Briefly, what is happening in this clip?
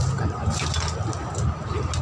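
Rustling and scattered light knocks as someone moves about in dry grass and handles tools from a bag, over a steady low rumble.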